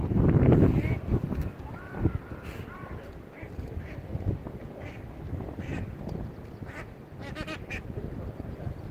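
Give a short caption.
Gusty wind buffeting the microphone, rising and falling in bursts, with a few short calls heard over it.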